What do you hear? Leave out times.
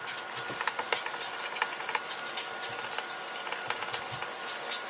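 Felt-tip marker writing on paper on a wooden table: a quick, irregular patter of small scratches and taps, over a faint steady hum.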